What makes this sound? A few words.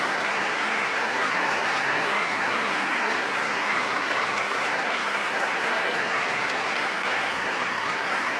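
applause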